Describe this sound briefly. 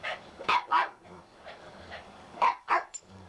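Small dogs barking: about six short, sharp barks, several of them in quick pairs.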